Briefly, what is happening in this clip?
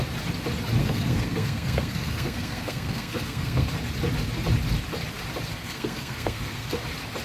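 Heavy rain hissing steadily, with drops ticking on the window glass, and low thunder rumbling.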